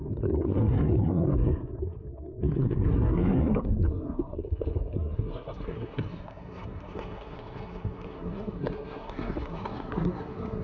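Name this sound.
river water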